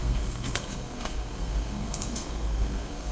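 A few scattered clicks of a computer mouse, with a quick cluster of clicks near three-quarters of the way through, over a steady low hum.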